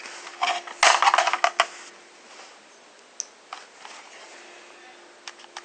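Hard plastic toy pistol being picked up and handled: a burst of clattering and rustling about half a second in, with one sharp click the loudest, then a few light clicks.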